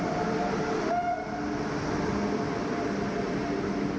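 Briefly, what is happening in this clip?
Express passenger train arriving at a platform.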